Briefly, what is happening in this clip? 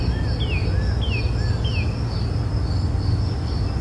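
Outdoor ambience: insects chirping in a steady, pulsing high trill.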